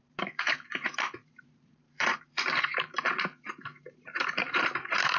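Plastic charger tips and cable adapters clicking and clattering against each other in a cardboard box as hands rummage through them, in several short clusters of quick clicks.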